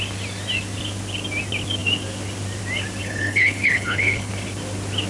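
Small birds twittering: busy runs of short, quick chirping notes, a little louder a bit over halfway through, over a low steady hum.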